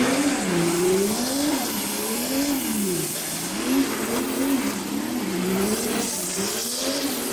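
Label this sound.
drift car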